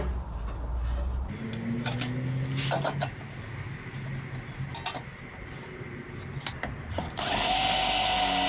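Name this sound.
drill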